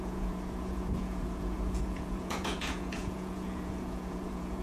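Steady low electrical hum with a few sharp clicks: one about a second in, then three in quick succession about two and a half seconds in.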